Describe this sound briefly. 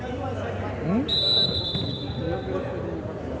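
Indistinct voices of players and coach on a futsal court.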